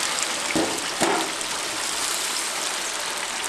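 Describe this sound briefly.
Chicken deep-frying in hot oil.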